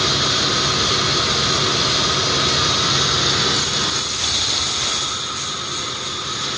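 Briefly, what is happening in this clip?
Large vertical band saw running and cutting through a big log, a steady machine drone with blade hiss.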